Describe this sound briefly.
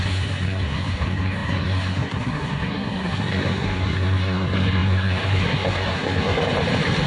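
Kubota rice combine harvester running while it cuts rice, a steady engine hum under the clatter of the header and threshing, growing louder as the machine comes closer.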